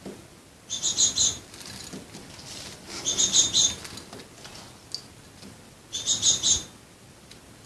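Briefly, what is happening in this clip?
Juvenile tits calling.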